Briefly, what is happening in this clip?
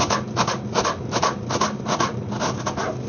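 Kitchen knife dicing a red onion on a plastic cutting board.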